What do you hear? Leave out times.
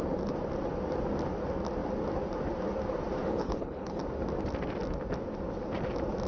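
Wind rushing over the microphone of a bicycle-mounted camera while riding, with a low steady rumble of tyres on the road and many small clicks and ticks.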